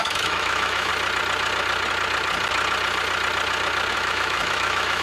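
A motor running steadily at an even speed with a fast fine rattle, the running sound of the DIY mini tractor.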